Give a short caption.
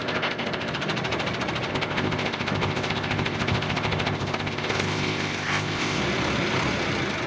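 An engine running steadily and evenly at a constant pace.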